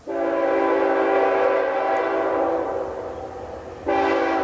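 Locomotive air horn, a Nathan Airchime K5HL five-chime horn, sounding for the level crossing: one long blast starting just after the start and fading after about two and a half seconds, then a second blast starting about four seconds in.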